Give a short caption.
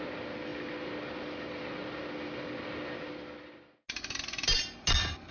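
Metal lathe running and cutting a steel workpiece, a steady machine sound with a constant hum that shifts slightly as the cut changes.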